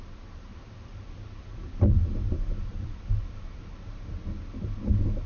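Dull thumps and knocks of gear being handled aboard a kayak, the loudest about one and a half seconds in and another cluster about four and a half seconds in, over a steady low rumble.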